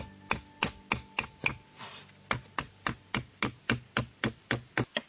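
Small hammer driving a nail through the wall of a cardboard box, with the other hand bracing it from inside: a quick, even run of sharp taps, about three or four a second. The taps pause briefly just after one and a half seconds in, then start again and grow fainter toward the end.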